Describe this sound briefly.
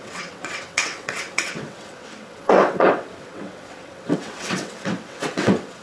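A metal drill chuck wiped with a cloth and handled, giving a run of small clicks and rubbing.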